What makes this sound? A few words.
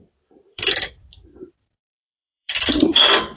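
ratchet wrench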